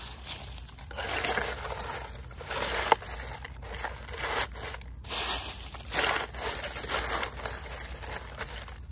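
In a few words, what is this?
dry leaves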